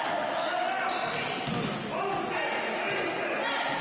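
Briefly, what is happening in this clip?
Basketball being dribbled on a hardwood gym floor under the echoing chatter and shouts of spectators and players.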